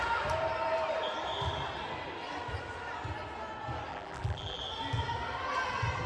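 Dull thumps on a gymnasium floor, repeating every half second or so, amid voices echoing in a large gym.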